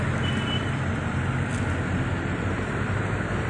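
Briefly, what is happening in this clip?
Engine running and road noise heard from inside a vehicle moving in traffic.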